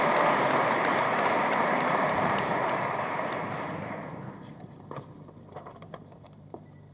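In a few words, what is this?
applause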